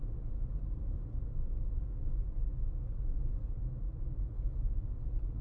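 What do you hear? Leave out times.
Steady low rumble of a car driving along a road: engine and tyre noise with no sharp events.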